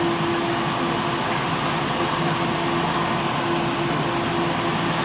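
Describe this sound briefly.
Steady interior noise inside a Tokyo Metro Ginza Line subway car: an even rumble with a constant low hum.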